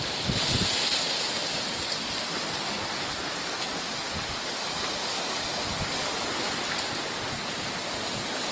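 Sea surf washing against a rocky shore: a steady rushing hiss, with a few low wind buffets on the microphone in the first second.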